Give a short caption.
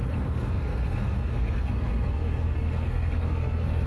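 Car engine running steadily while cruising in fifth gear, heard from inside the cabin as an even low hum.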